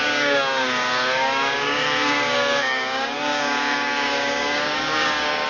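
Electric hand planer running along a rough-sawn timber beam, its motor whine sagging in pitch as the blades bite into the wood and recovering as the load eases, several times over.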